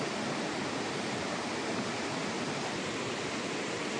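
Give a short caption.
Shallow mountain stream rushing over rocks and boulders, a loud, even rush of water.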